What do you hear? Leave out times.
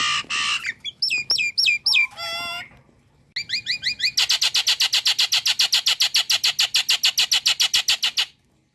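Common myna calling: a mix of short gurgles, harsh notes and warbled whistles that rise and fall.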